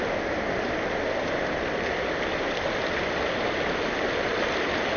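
Shallow mountain creek running steadily over rocks and stones.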